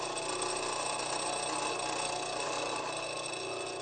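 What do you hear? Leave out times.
Bench grinder running steadily while a lathe scraper is held against its wheel on a fixed platform, grinding the scraper's bevel.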